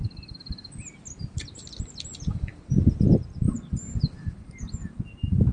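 Songbirds chirping and calling, with one quick trill of repeated notes near the start, over irregular bursts of low rumble that grow loudest near the end.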